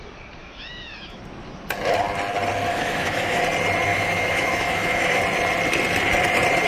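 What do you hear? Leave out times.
Electric hand mixer running steadily, its wire beaters whipping eggs and sugar into a stiff meringue-like foam.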